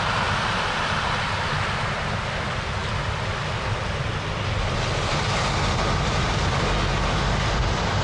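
Wind buffeting the camera microphone over a steady wash of surf on a rocky shore, growing a little louder about four and a half seconds in.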